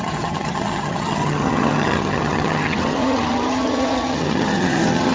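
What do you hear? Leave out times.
Drag-racing engines, the twin-turbocharged small-block Chevy V8 of a Chevrolet pickup and a Camaro's V8, revving up and down in pitch several times. Between the revs they run loud and steady at high power, as in a launch and pass down the strip.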